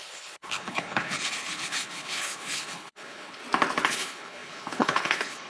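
Plastic bench scraper pressed through a log of rolled cinnamon-roll dough and scraping on the stone countertop, in three spells of quick repeated scrapes.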